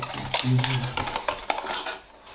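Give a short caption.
A small cardboard box being opened by hand: flaps folded back and the inside rummaged, giving a run of rustling, scraping and light clicks.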